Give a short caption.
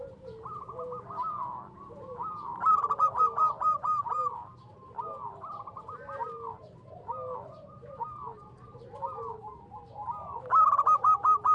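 Several zebra doves (perkutut) cooing at once in overlapping staccato phrases.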